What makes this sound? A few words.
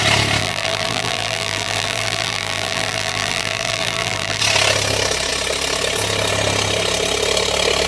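air compressor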